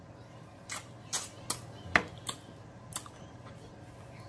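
Wet mouth smacks and sucking clicks from someone eating pig feet by hand and sucking the food off his fingers. About six sharp smacks are scattered through, with the loudest about two seconds in.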